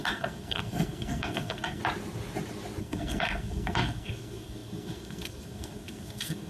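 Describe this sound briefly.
Doberman pinscher puppy eating from a plastic tub.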